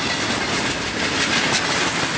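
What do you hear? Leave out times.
Long intermodal freight train's wagons rolling past at close range, wheels clattering steadily over the rails.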